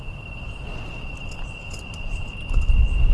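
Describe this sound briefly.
A cricket trilling steadily on one high, unbroken note.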